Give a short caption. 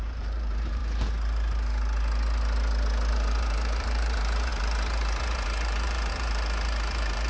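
Renault 2.0 dCi M9R four-cylinder common-rail turbodiesel idling steadily, with the usual diesel clatter.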